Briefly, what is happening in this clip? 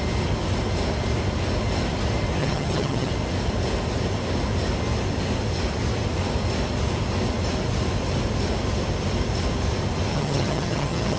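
Loud, steady machinery drone of a ship's engine room.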